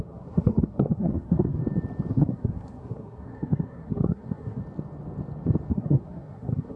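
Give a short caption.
Gusty wind buffeting the microphone in irregular low blasts. A faint, high steady tone sounds on and off through the first two thirds.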